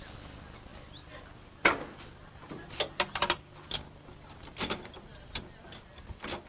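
Sharp metallic clanks and clinks from the coupling between a narrow-gauge steam locomotive and its coach being handled. There is a loud clank about one and a half seconds in, then a string of lighter clinks, some in quick pairs. All of it sits over a steady low hum.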